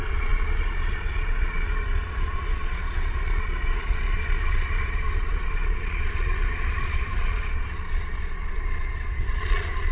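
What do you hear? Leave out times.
A tugboat's engines drone as it passes close by.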